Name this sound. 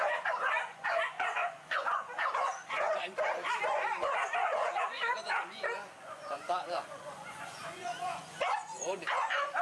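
dog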